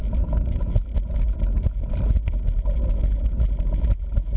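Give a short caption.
Mountain bike riding a dirt trail, heard through a GoPro mounted on the bike: a steady low rumble of wind and tyre noise, with sharp knocks and rattles as the bike jolts over bumps.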